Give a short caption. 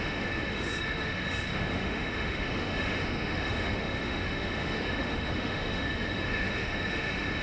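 Slow Stick RC plane's electric motor and propeller running at full throttle in a steady climb, heard from a camera mounted on the plane: a steady high whine of several tones over a steady rushing noise.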